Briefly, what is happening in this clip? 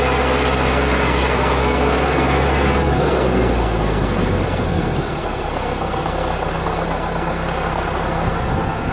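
Diesel engines of an HMT 5911 tractor and a JCB 3DX backhoe running under load, revving as they strain to free a sugarcane-laden trailer bogged in mud.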